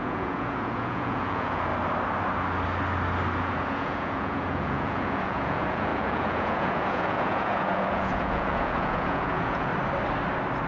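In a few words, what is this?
traffic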